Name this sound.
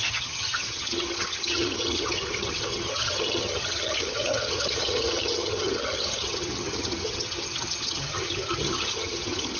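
water tap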